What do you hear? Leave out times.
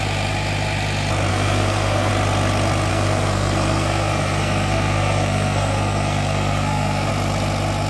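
Farmtrac 60 tractor's three-cylinder diesel engine running steadily under load while pulling a tine cultivator through the soil. The engine note shifts slightly a few times.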